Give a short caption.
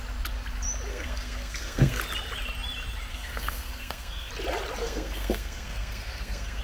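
Water lapping and trickling against a kayak's hull on a river, over a steady low wind rumble on the microphone.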